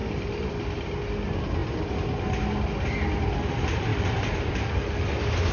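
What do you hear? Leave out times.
Magnum XL 200 roller coaster train rumbling and clattering along its track, growing slowly louder.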